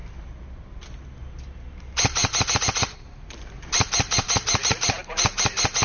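Airsoft rifle firing three full-auto bursts of sharp rapid shots, about ten a second; the middle burst is the longest, about a second and a half.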